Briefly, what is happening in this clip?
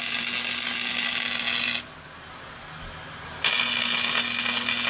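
Arc welding: weld beads being laid onto worn forging dies to build up the worn-away spots.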